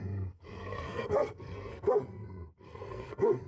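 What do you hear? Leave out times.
A Rottweiler growling in long rough stretches, broken by four short barks.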